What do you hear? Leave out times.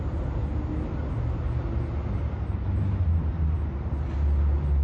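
Low, steady outdoor rumble.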